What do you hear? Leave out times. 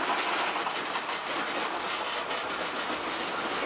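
CSX rock train's open-top hopper cars rolling past, a steady rolling noise with frequent clacks of the wheels over the rail joints.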